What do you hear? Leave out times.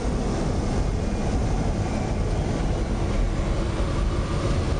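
Cessna 208 Caravan's PT6A turboprop engine and propeller droning steadily in flight, heard from inside the cockpit.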